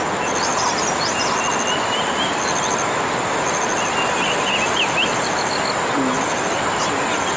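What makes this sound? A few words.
birds and insects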